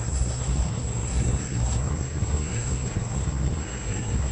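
Insects droning steadily at one high pitch over a steady low rumble.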